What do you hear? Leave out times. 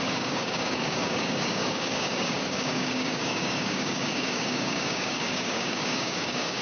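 Heavy rain falling steadily on a city street, a constant even hiss of water.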